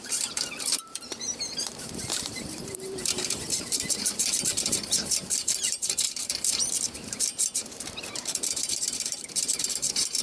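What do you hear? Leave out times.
Socket ratchet wrench clicking in quick runs with short pauses as it spins an exhaust nut off a stud at the tail-pipe end of a catalytic converter.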